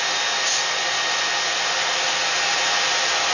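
Hair dryer running steadily, a constant blowing rush, with a brief sharper hiss about half a second in.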